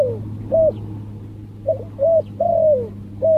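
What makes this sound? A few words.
dove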